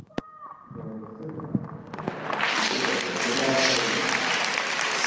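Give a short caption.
Indoor tennis.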